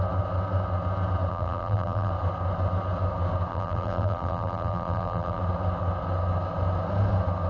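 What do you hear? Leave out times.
Engine of a radio-controlled model aircraft, recorded close up by a camera on board. It runs steadily at a constant speed, with a low drone under a steady high whine.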